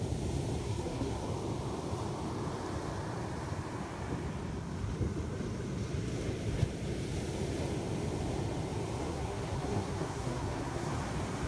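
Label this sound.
ocean waves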